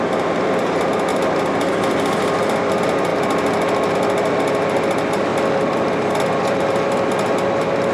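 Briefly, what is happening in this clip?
Cabin noise of a New Flyer D60LFR articulated bus at freeway speed: its Cummins ISL 8.9 L straight-six diesel and Allison automatic transmission running steadily under load, mixed with road and tyre noise. A whine in the drivetrain rises slowly in pitch as the bus gathers speed.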